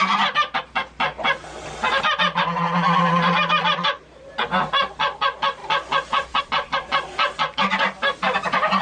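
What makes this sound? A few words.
goose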